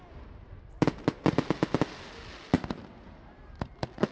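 Aerial firework shells bursting: a quick run of sharp bangs about a second in, a single bang near the middle and a few more near the end, with a hissing crackle between them.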